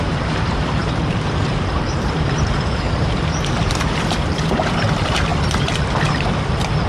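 A hooked fish splashing and thrashing at the river surface, a run of short sharp splashes starting about three and a half seconds in, over a steady low rushing background.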